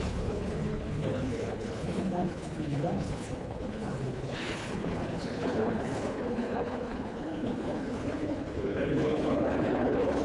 Rijeka, Croatia, Night Of Museums - Sveučilišna knjižnica Glagoljica u glazbi
Nights Of Museums 2017